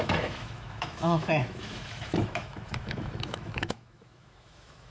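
Wooden spoon stirring and tossing spaghetti in a frying pan: irregular clicks and knocks of the spoon against the pan. The sound cuts off abruptly about four seconds in.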